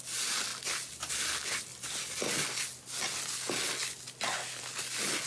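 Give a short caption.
Hands pressing and kneading slime, with dense soft crackling and small popping.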